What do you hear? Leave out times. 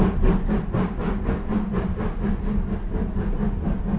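Midland 4F 0-6-0 steam locomotive 43924 pulling away with its train.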